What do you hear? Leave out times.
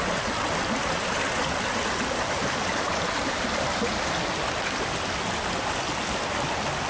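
Shallow rocky creek flowing steadily over and between stones in a small riffle.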